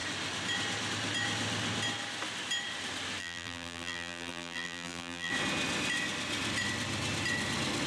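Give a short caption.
CSX freight train with GE wide-cab diesel locomotives passing close by, the engines' low rumble building as they go past.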